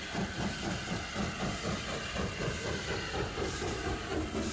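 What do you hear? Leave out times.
Steam locomotive working towards the listener, its rhythmic exhaust beats and steam hiss growing steadily louder as it nears.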